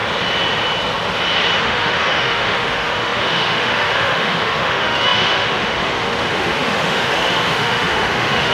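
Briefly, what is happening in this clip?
Boeing 777-200ER's GE90 turbofans at taxi power, a steady jet roar with a high whistling whine.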